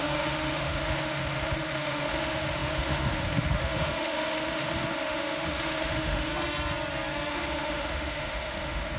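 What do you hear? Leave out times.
Small folding quadcopter drone hovering low.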